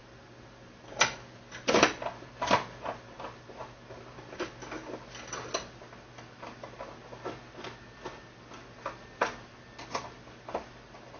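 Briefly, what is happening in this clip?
Irregular small clicks and clinks of hand assembly: steel screws and a screwdriver knocking against an aluminium extrusion and a plastic bracket as the bracket is screwed on by hand, with a few sharper knocks among them.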